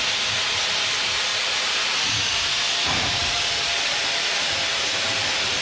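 Corded DeWalt angle grinder held against a bent steel bracket, giving a steady grinding hiss as it takes the mill scale off the steel.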